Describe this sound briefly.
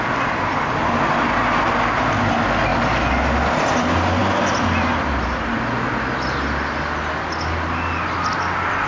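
Steady outdoor background hiss and low rumble.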